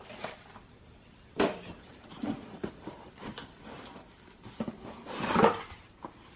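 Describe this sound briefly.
A large white sheet being lifted out of a cardboard board-game box, with the contents inside shifting. The sound is irregular rustling and scraping.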